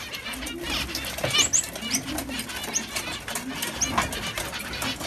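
Small finches in a crowded cage aviary, Gouldian finches among them, chirping and twittering with many short high calls, mixed with light clicks and rustles of birds moving about the cages.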